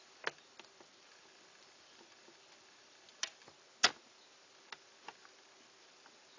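Newborn kittens suckling at their mother, making scattered short wet clicks and smacks at irregular intervals, the loudest about four seconds in.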